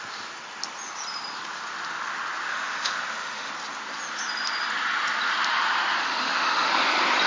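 A passing vehicle whose noise swells steadily over the last few seconds to its loudest near the end. Short high bird chirps come in the first half.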